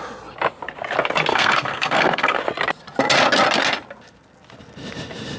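Hard, partly metallic objects clinking and clattering as they are handled, in two bursts: one from about half a second in lasting two seconds, and a shorter one just after.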